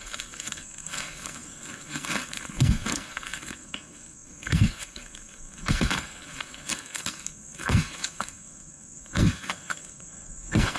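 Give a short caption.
Machete chopping into a thick forest water vine.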